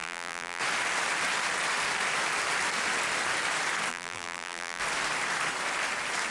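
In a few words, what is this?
audience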